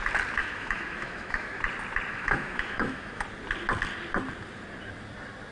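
Table tennis ball clicking sharply against the table and bats in quick, uneven succession, about three hits a second. The loudest hits come just before the clicking stops, about three-quarters of the way through.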